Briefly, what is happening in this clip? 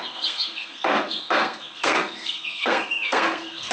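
A heavy curved chopping knife chopping turkey meat into pieces on a wooden chopping block.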